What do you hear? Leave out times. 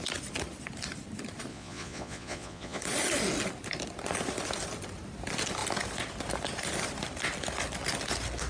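Thin plastic strapping band (packing strap) handled and woven by hand: strips slide, flex and snap against each other in irregular, fairly quiet ticks and rustles.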